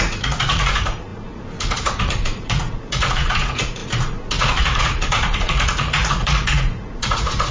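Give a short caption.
Typing on a computer keyboard.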